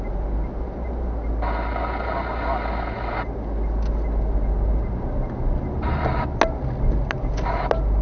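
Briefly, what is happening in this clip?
A car driving at a steady moderate speed, heard from a dashcam inside the cabin: a low, steady rumble of engine and road noise.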